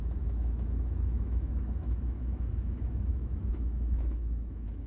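Motorhome driving along a town street, heard from inside the cab: a steady low rumble of engine and tyre noise.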